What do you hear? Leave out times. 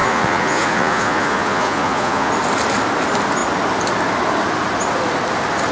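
Steady outdoor hiss with a few faint, scattered crackles of a whitetail buck stepping in dry fallen leaves.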